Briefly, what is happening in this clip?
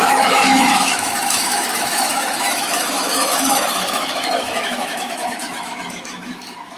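Chaff cutter (kutti machine) chopping bamboo sticks fed into it as a power test: a steady machine hum under dense crunching and cracking of the cut bamboo.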